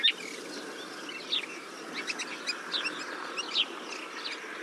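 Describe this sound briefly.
Desert finch singing: quick runs of short, high chirps and twitters.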